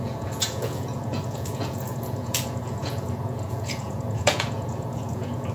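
A person eating fried chicken wings close to the microphone: wet chewing and mouth sounds, with a few short sharp clicks, the loudest about four and a half seconds in, over a steady low hum.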